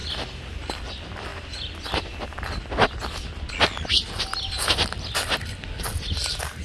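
Footsteps crunching on a gravel path at a walking pace, irregular short crunches over a steady low rumble.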